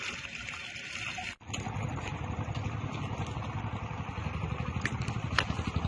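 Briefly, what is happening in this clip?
Water splashing and sloshing in a shallow mud-walled trap pit as small puti barbs are scooped out by hand into a basket.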